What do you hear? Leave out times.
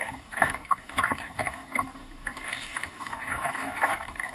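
Water splashing and lapping against the nose of a wooden stand-up paddleboard as it moves through small waves, in uneven, irregular splashes.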